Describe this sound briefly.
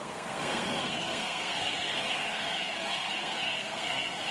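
Avanti West Coast express passenger train passing through at high speed.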